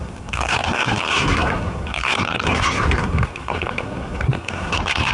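Rustling and scraping in repeated bursts, starting about half a second in, with scattered sharp clicks.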